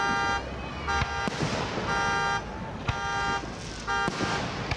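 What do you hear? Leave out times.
Fireworks bursting and crackling, with a car alarm sounding a steady string of short beeps under the blasts.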